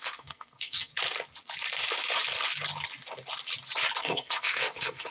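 A trading card pack's wrapper being torn open and crinkled by hand: an irregular run of crackles and rustles.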